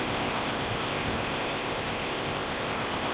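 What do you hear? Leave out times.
Steady rain falling on a puddled paved yard and leafy trees: an even hiss with faint scattered drop ticks.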